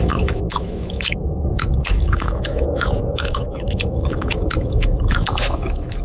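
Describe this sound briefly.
A creature chewing and crunching food, with irregular crunchy clicks.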